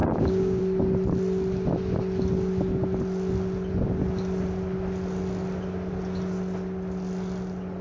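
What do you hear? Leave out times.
A large bronze church bell's hum ringing on steadily and slowly dying away after being struck. Over it come a few short knocks.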